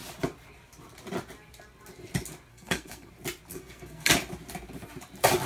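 Cardboard shipping box handled and opened by hand: scattered light taps and scrapes on the cardboard, with two louder rustling scrapes in the last two seconds as the taped flaps are pulled open.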